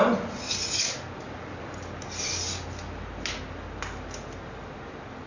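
Two short scraping rubs about two seconds apart, followed by a few light clicks and taps, from hand work with tools and materials.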